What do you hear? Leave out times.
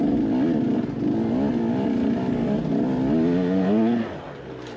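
Off-road motorcycle engine being ridden, its pitch rising and falling over and over with the throttle.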